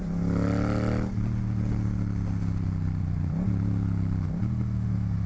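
Yamaha MT-07's parallel-twin engine through a full Akrapovic titanium exhaust, running under way. Its note climbs as the revs rise about half a second in, then it runs steadily with small rises and dips in pitch.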